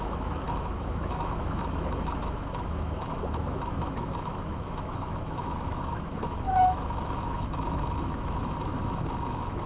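Steady low hum and rushing noise of a small fishing boat moving on calm water, with a faint steady whine. There is a short high squeak about seven seconds in.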